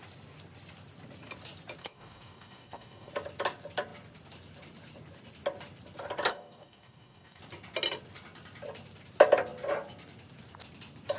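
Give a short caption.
Irregular metallic clicking, scraping and light knocking of hand work on metal parts.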